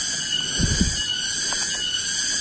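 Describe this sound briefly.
Cicadas (tonggeret) singing: a loud, shrill, pulsing buzz that rises and falls in a regular rhythm.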